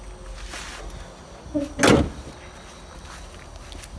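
A Camaro Z28's hood slammed shut: a single loud bang about two seconds in.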